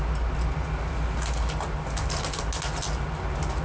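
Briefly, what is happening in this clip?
Light, irregular typing clicks, a few taps at a time.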